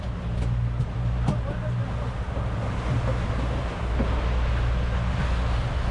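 Fishing boat's engine running steadily under way, a low steady drone, mixed with wind on the microphone and the rush of water from the wake.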